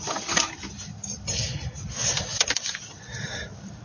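Hand tools clinking and scraping on metal while work goes on at a car's engine belt and pulleys, with a few sharp clanks about half a second in and again past the middle, over a low steady rumble.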